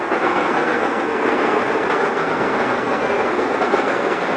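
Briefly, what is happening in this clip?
Diesel train crossing the steel trestle of the old Amarube Viaduct, its wheels and the bridge giving a steady, loud rail noise.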